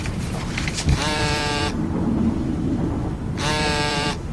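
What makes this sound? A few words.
mobile phone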